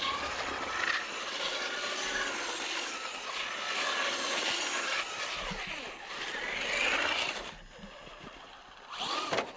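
Motor of a Traxxas Stampede electric RC truck whining, its pitch rising and falling as the throttle is worked while the truck slides on snow and ice. It falls quieter about seven and a half seconds in and dies away near the end.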